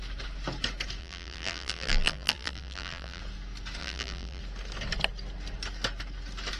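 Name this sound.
fishing boat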